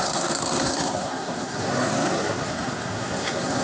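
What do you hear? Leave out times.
Go-kart engines revving as the karts drive past.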